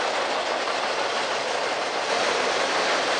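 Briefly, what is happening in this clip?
Freight train of tank cars, boxcars and covered hoppers rolling past.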